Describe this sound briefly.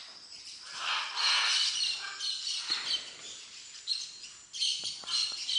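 A large mixed flock of parakeets and parrots calling together at a clay lick.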